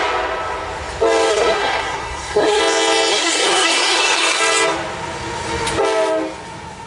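Freight locomotive's multi-chime air horn sounding for a grade crossing over the low rumble of the approaching train. A long blast ends about half a second in, followed by a short blast, a long one and a final short one. Near the end the sound cuts off abruptly and gives way to a steady noisy rumble.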